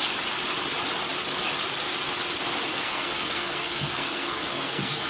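Butter and white-wine sauce sizzling steadily in a frying pan around a cod fillet, with two faint soft knocks about four and five seconds in as a slotted spatula works under the fish.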